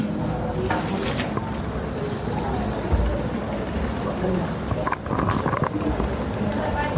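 Water poured from a steel vessel into a large aluminium pot of hot frying tomato-onion masala, the masala sizzling as steam rises, with voices in the background.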